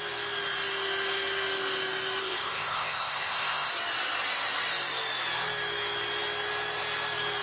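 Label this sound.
angle grinder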